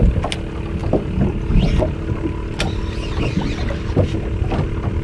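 Wind and water noise around a small fishing skiff, with a faint steady hum and a few sharp clicks.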